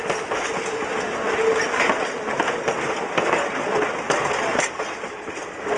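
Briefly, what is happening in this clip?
Chime whistle of steam locomotive No. 97, a 2-8-0 Consolidation, sounding several tones at once: a short blast.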